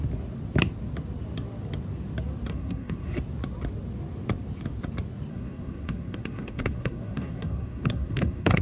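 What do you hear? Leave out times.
Pages of a thick card-stock flipbook riffling off the thumb, making faint, quick paper clicks.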